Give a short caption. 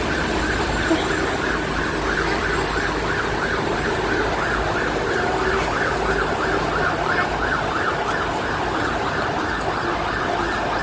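Street ambience: traffic rumbling low, under a steady, rapidly pulsing high buzz that runs on without a break.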